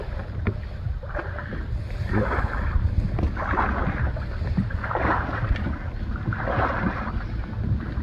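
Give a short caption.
Wind buffeting the microphone on a small boat.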